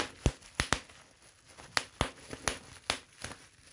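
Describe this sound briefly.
Bubble wrap being popped: dozens of sharp pops at an uneven pace, some in quick runs, over the crinkling of the plastic sheet.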